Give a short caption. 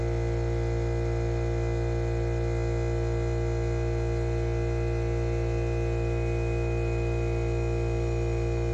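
Steady electrical hum made of several constant tones, unchanging in pitch and loudness.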